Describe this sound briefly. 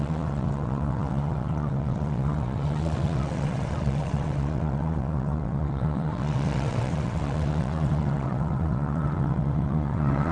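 Wind rumbling on the microphone over a steady low drone.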